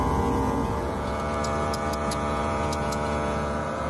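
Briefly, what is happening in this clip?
A steady electrical hum.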